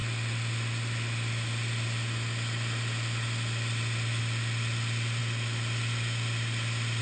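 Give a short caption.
Single-engine propeller airplane's engine and propeller droning steadily in cruise, heard inside the cabin as a loud, even, low hum.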